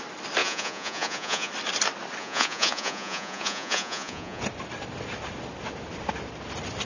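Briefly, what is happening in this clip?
Moss-and-grass turf being cut and pulled up from the forest floor with a shovel and by hand: irregular rustling, scraping and crackling of moss, roots and soil, with a few sharper snaps.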